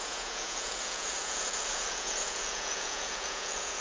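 Loud, steady rushing noise of a moving vehicle, with a faint steady hum underneath.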